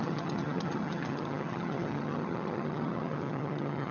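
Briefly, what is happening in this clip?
City street noise.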